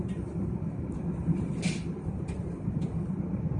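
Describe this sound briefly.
Steady low rumble of airliner cabin noise in cruise flight, the engines and the air rushing past the fuselage, with a few short faint clicks.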